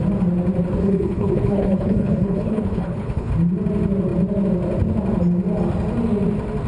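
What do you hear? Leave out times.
Go-kart engine heard on board while racing.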